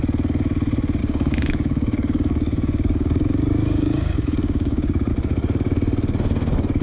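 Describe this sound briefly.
Dirt bike engine running steadily.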